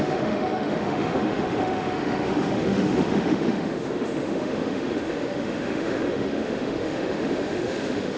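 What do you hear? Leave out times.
Locomotive horn sounding two long blasts and a shorter third blast.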